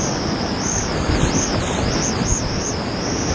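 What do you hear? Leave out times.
Whitewater rapids rushing and splashing steadily around a kayak, heard close up from a camera mounted on the boat.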